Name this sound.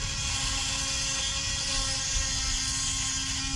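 chain sharpener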